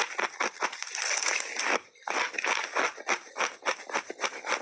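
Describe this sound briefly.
Teeth biting and chewing a mouthful of frozen purple shaved ice.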